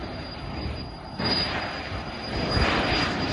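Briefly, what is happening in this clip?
Twin Williams FJ44 turbofans of a Cessna Citation CJ3 business jet at takeoff power during the takeoff roll: a steady high whine over a broad rushing jet noise.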